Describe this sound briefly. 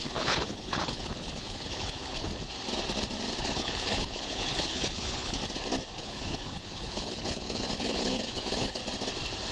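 Enduro motorcycle engine running as the bike rides over a rough dirt track.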